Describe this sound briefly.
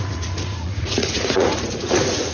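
Small terriers' paws and claws pattering and scuffling on a laminate floor as they run and play, with a few soft knocks.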